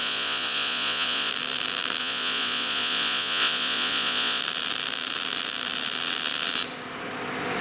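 Gas-shielded MIG welder arc in short-circuit transfer, a steady sizzling buzz that stops abruptly about seven seconds in as the arc is broken. The wire speed is set back to the setting matched to the voltage, after a run where it was too fast.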